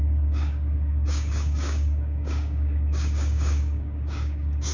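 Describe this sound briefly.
A woman doing 'bunny breath'.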